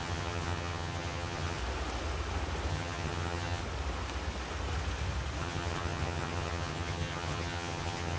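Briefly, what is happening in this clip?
Fast creek water rushing over rocks, a steady roar of whitewater.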